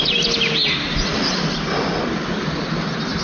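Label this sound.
bird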